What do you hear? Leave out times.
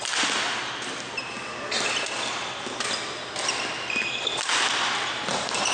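Badminton rally.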